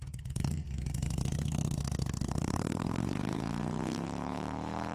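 2012 Harley-Davidson Street Glide's air-cooled 103 cubic inch Twin Cam engine, through chrome slip-on mufflers, running with even firing pulses. It surges about half a second in, then pulls steadily with its pitch slowly rising, as when accelerating away.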